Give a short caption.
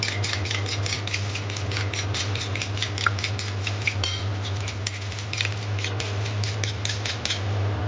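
Two raw eggs being beaten with a utensil in a ceramic bowl.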